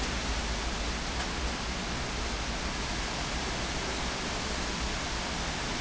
Soundscapes > Nature
An early morning recording from my back garden.